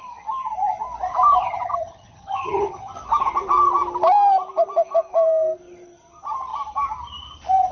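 Perkutut bangkok (Thai-bred zebra doves) singing: several phrases of rapid, pulsed coos with short gaps between them, a lower steady coo running under higher notes so that at least two birds overlap.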